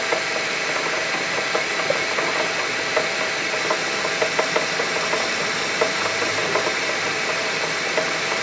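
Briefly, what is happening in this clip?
Metal lathe running and turning down a small valve guide held in a four-jaw chuck, cutting its diameter down to size.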